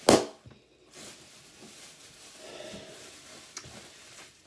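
A single short, sharp burst of noise a moment in, then faint rustling.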